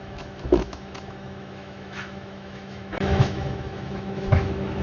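Knocks and clicks of a front-loading washing machine being handled, then a steady motor hum starting about three seconds in, with a few thumps on top.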